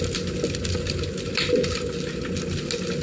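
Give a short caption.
Underwater ambience heard by a camera in its housing.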